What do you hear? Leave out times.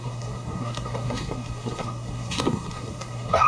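Kittens mewing repeatedly.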